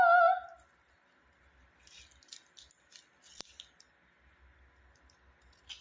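A girl's sung voice trails off right at the start. Then comes faint crinkling and rustling as a gold glitter artificial-flower ornament is handled and pulled apart, with one sharp click about three and a half seconds in and a brief rustle near the end.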